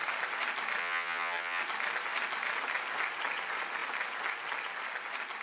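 Audience applauding steadily, tapering off slightly near the end.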